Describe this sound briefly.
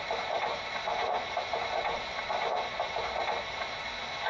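Sound system of an MTH O-scale model steam locomotive (EST Class 241A) playing its extended startup sequence.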